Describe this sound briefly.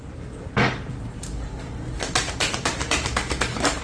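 A deck of cards being shuffled by hand on a table.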